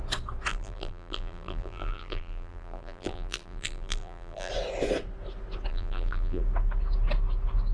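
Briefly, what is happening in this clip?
Close-miked wet chewing of soft dumplings.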